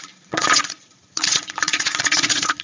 Recorded two can / tins with beer